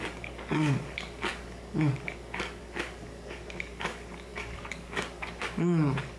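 Crackers with a creamy avocado topping being bitten and chewed close to the microphone: a string of small crisp crunches. Three short hummed sounds with falling pitch break in, the last near the end and the loudest.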